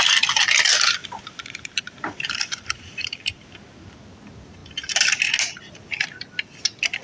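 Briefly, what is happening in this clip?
Toy train wagons being handled and turned over in the hands, their wheels and bodies clicking and rattling.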